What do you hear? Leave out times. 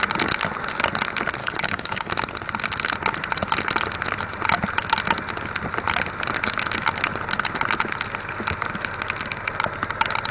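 Heavy rain pouring onto the sea and a small outrigger boat: a dense, steady hiss of drops with many sharp close-by patters.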